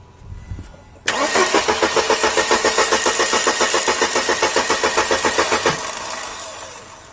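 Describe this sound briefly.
Starter cranking the 1999 Mercedes-Benz C180's four-cylinder engine in a fast, even pulse.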